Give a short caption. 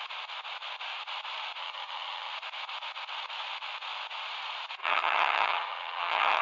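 Shortwave static hissing from the small speaker of an XHDATA D-328 portable radio as its dial is tuned across the shortwave band.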